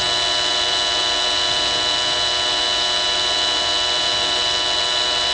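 Cordless drill running at a steady low speed, spinning a bolt-mounted workpiece while CA glue is applied, giving an even motor whine that starts and stops with the trigger.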